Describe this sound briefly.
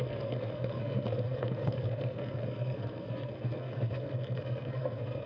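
Mountain bike with plus-size tyres rolling fast over a rocky trail: a steady rumbling rattle of tyres and bike, broken by frequent sharp knocks and clatters as it hits rocks.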